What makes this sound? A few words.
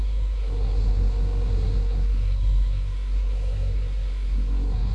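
car exhaust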